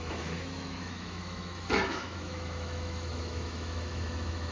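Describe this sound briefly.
Volvo EW210D wheeled excavator's diesel engine running steadily as the boom, arm and bucket are worked, with a steady tone over the low engine hum.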